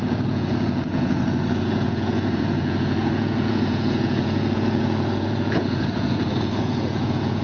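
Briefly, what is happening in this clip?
Engine of a lifted Ford pickup on tractor tires, running steadily as the truck crawls through a water-filled mud pit. Its pitch rises and falls only a little.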